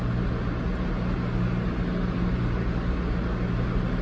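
Steady background room noise: a low electrical-sounding hum with an even hiss over it, unchanging throughout.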